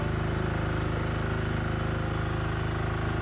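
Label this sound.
engine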